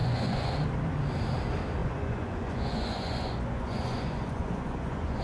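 Heavy breathing close to the microphone, a steady rhythm of in-and-out breaths about one every second and a half, over low street noise. A vehicle's low hum fades out about half a second in.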